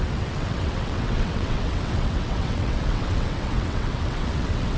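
Steady rushing noise of a waterfall and the rapids below it, even and unbroken.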